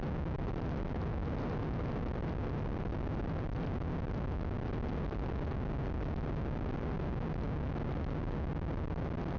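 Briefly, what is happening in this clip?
Drone's electric motors and propellers running steadily, heard very loud through its onboard camera as a continuous noise with a faint steady hum.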